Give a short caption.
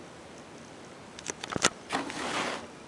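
Paper packing from a shoe box crinkling and rustling in several irregular bursts as it is pulled aside and handled, with a few light knocks from the box and shoes in between.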